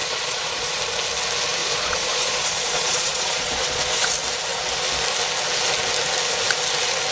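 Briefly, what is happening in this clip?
Freshly added leafy greens sizzling in a hot black iron wok over a wood fire: a steady hiss with a few faint pops.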